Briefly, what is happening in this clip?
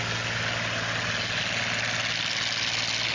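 New Idea 705 Uni System power unit and Uni Chopper forage harvester running steadily under load while chopping corn silage: a steady low engine hum under an even rushing noise.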